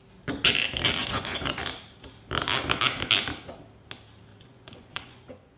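Nylon zip tie being pulled tight through its ratchet head: two rasping zips of about a second each, followed by a few short, sharp clicks.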